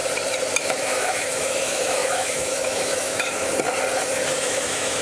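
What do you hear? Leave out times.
A steel spatula stirring kohlrabi pieces, peas and masala in a pressure cooker pan, scraping and clicking now and then against the metal sides, over a steady sizzle of the vegetables frying. A steady hum runs underneath.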